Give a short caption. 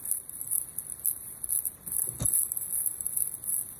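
Black pepper being shaken from a container over a raw beef roast: light, irregular rattling ticks.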